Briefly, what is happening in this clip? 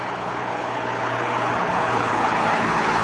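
A motor vehicle passing on the road.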